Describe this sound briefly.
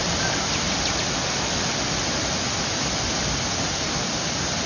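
Waterfall rushing steadily over rocks.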